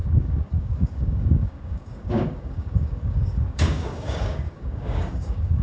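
Pencil lead scratching on drawing paper along the edge of a plastic ruler while ruling a grid line: three short strokes, about two, three and a half and five seconds in, the middle one the loudest. A low rumble runs underneath throughout.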